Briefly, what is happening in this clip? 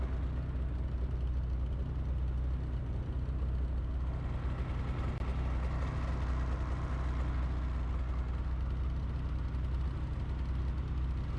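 Engine of a Polaris trail vehicle running while riding, with a steady drone.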